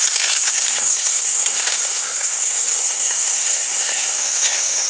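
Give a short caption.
Insects chirring steadily at a high pitch.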